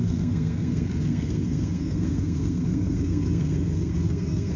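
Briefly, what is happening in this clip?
1980 Corvette's 350 cubic-inch V8, fitted with a Lunati Voodoo cam, Vortec heads and stainless Doug's headers and side pipes, idling steadily through the side exhausts.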